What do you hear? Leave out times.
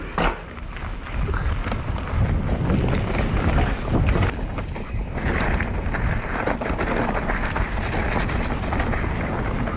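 Mountain bike descending a dirt trail at speed: wind buffeting the microphone over tyres rolling on dirt, with frequent knocks and rattles as the bike goes over bumps.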